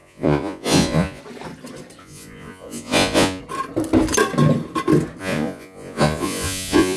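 Metal kitchen tongs clicking and clinking against the air fryer's basket and the crisp fried fish, a string of short knocks, some with a brief metallic ring. A faint hiss, typical of the hot basket sizzling, comes in near the end.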